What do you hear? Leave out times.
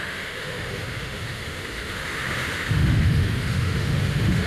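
Heavy rain with rolling thunder, the storm growing louder.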